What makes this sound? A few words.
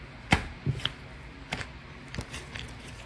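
tapping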